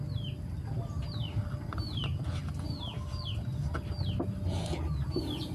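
Chicks peeping: a string of short, falling high calls, one or two a second. A single sharp click about four and a half seconds in.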